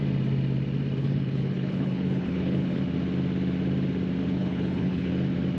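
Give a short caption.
Motorcycle engine running at steady revs, an even, unbroken engine note.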